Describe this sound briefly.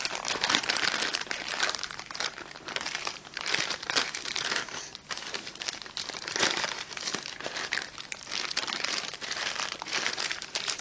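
Plastic packaging bag crinkling and crumpling in the hands in irregular bursts as it is worked open to free an item packed snugly inside.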